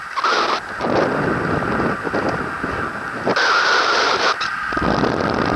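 Wind buffeting the camera microphone of a paraglider in flight, rushing in gusts about a half and three and a half seconds in and turning to a heavier low rumble about four and a half seconds in.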